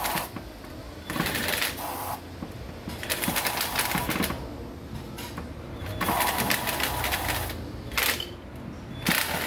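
Aerosol brake cleaner sprayed through its straw into the engine block's head-bolt holes in about seven short hissing bursts, each up to a second long, cleaning dirt and rust from the bolt threads.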